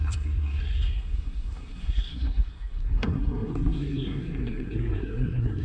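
A Minn Kota Ultrex electric trolling motor spins up about halfway through, rising briefly in pitch and then holding a steady hum. Wind rumbles on the microphone throughout, and birds chirp.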